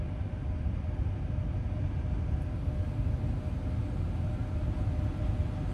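EP1M electric locomotive and its passenger train approaching: a steady low rumble with a faint, even hum above it.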